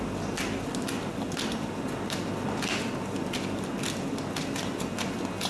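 Scattered light clicks and taps of playing cards being handled on a table, about one or two a second, the loudest about two and a half seconds in, over a faint steady hum.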